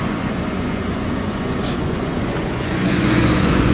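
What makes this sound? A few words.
fire engine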